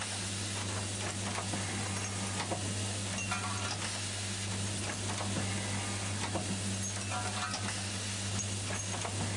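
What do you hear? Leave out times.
Semi-automatic hinge assembly machine running: a steady rattling hiss over a low electrical hum.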